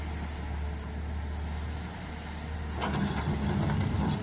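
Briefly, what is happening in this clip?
Tata Hitachi crawler excavator's diesel engine running steadily under load while it digs and swings rock.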